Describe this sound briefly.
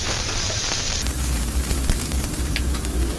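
Chopped onions, green chillies and curry leaves sizzling in hot oil in a kadhai as they are sautéed, stirred with a wooden spatula that taps and scrapes the pan now and then.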